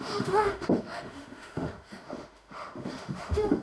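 Children breathing hard and panting while doing burpees, with a few dull thumps of hands and feet landing on a carpeted floor.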